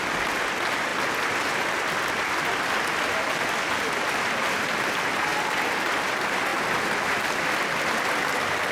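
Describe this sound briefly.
Concert audience applauding steadily, a dense, even clapping that holds without let-up.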